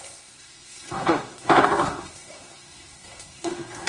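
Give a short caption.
Hot cooking oil sizzling and crackling in a wok as fried lumpia are lifted out with a wire-mesh skimmer.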